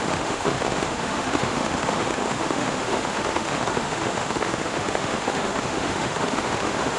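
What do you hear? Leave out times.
Heavy rain falling steadily, a dense even hiss.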